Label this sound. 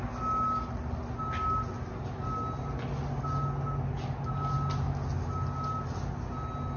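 backup alarm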